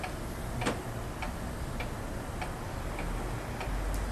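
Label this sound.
clock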